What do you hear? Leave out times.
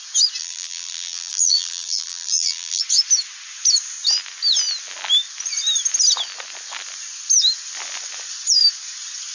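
Male chestnut seedeater singing: a long run of short, high whistled notes and quick slurred chirps, closely spaced with brief gaps.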